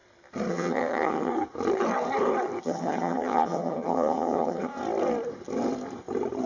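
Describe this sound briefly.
A male lion and lionesses roaring and growling as they fight.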